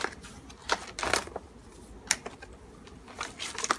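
Plastic packing strap being pulled off a cardboard box: scattered sharp snaps and rustles, with a longer crinkling scrape about a second in and a quick cluster near the end.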